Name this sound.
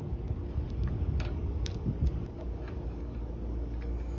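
valve core tool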